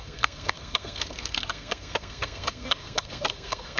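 Mouth sounds of someone chewing roast chicken: a fast, irregular string of smacks and clicks, several a second.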